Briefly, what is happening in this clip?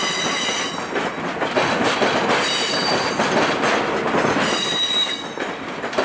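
Stainless-steel passenger cars of a departing train rolling past, wheels clacking over rail joints and switches. A high-pitched wheel squeal comes and goes as they take the curving track.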